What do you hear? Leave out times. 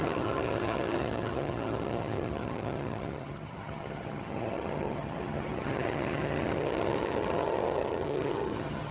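An Amtrak Coast Starlight passenger train runs past on the coast line.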